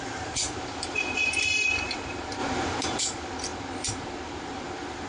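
Red water-pump pliers working a brass tap spindle tight into its chrome tap body: a sharp metal click, then a brief squeaky metal-on-metal scrape as the spindle is turned, followed by a few lighter clicks of metal on metal.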